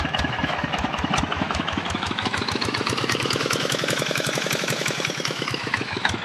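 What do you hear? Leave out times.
Single-cylinder Kubota RD65 diesel engine of a walk-behind hand tractor chugging steadily as it works a flooded rice paddy.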